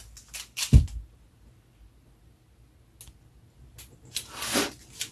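Small plastic bags of diamond painting drills being handled: scattered clicks and crinkles of plastic, with a low thump about half a second in and a short crinkling rustle near the end.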